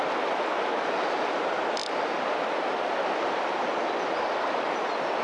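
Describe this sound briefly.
Steady rush of a broad, fast river's current, an even noise. A few brief sharp clicks come through it.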